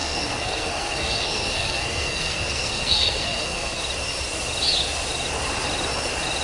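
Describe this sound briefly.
Insects chirping steadily: a constant high trill with now and then a sharper chirp standing out, over a low background hiss.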